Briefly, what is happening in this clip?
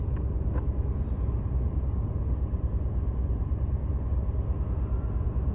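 Steady deep rumble of engines and machinery inside a ferry's enclosed vehicle deck.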